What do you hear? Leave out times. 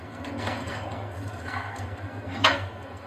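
Partly frozen chicken being cut and handled on a boti blade over a steel plate.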